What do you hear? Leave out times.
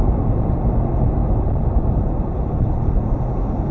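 Steady engine and road noise of a car driving at around 24 mph, picked up inside the cabin by a dashboard camera, with a couple of brief knocks.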